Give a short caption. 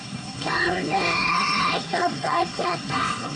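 Infant long-tailed macaque calling.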